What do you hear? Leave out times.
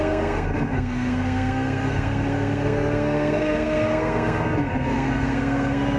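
Ford Escort race car's engine heard from inside the cabin under hard acceleration.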